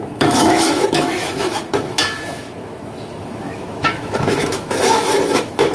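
Perforated metal spatula scraping and stirring a tomato masala in an aluminium pot, in several short strokes with faint metallic ringing.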